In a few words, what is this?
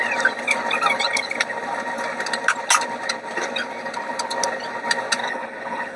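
office ambience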